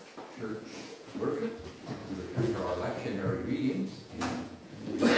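Speech: people reading aloud in a hall, with the words not made out.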